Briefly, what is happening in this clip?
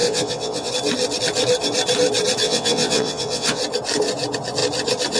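Hacksaw blade sawing through a car's metal power steering line in quick, even back-and-forth strokes.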